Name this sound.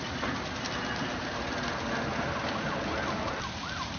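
siren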